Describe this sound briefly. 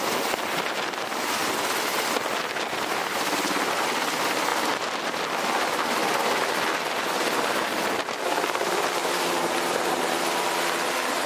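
Sikorsky UH-60 Black Hawk helicopter's rotors and twin turboshaft engines running loud and steady as it lifts off and climbs away.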